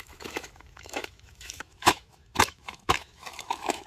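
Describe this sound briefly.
Pointed steel shovel digging into dry, stony soil: repeated gritty scraping and crunching as the blade is driven in and earth is levered out, with many sharp clicks and knocks along the way.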